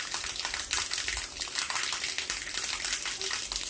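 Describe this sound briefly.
Water pumped out by a Sea-Doo Spark's bilge pump, jetting from the deck outlet and splashing down in a steady gush and patter: the newly installed pump running and clearing the hull.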